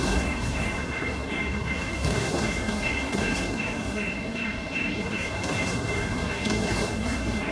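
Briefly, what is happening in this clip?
Freight cars rolling past close by, their wheels clattering steadily over the rail joints. A grade-crossing bell rings steadily over the noise.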